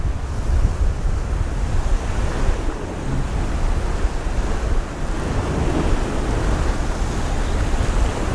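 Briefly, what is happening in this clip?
Ocean swell surging and breaking in white water against a rock ledge, with wind buffeting the microphone in a steady low rumble.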